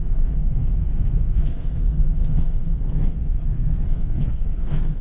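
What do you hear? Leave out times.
City bus in motion: a steady low rumble of engine and road noise, broken by a few short clicks.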